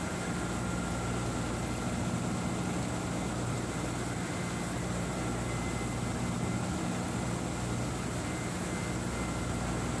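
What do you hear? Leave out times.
Skoda W 200 HB CNC ram-type floor borer milling metal: the steady noise of the cutter and spindle with a low hum and a faint high whine that comes and goes.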